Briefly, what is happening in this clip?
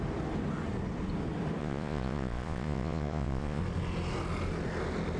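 Town street traffic heard from a moving bicycle: motorcycle and car engines running close by, under a steady low rumble of wind on the action camera's microphone.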